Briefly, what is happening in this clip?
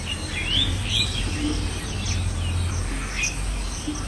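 Outdoor ambience of many short bird chirps and calls with insects, over a low steady rumble.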